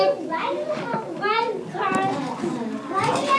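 Young children's voices chattering and calling out indistinctly, several short high-pitched phrases one after another.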